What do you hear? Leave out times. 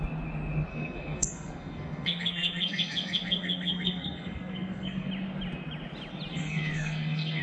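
Songbirds singing: two long, rapid trills of evenly repeated high notes.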